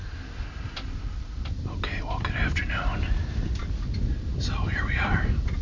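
A man whispering in two short stretches, over a low steady rumble.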